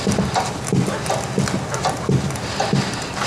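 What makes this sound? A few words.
footsteps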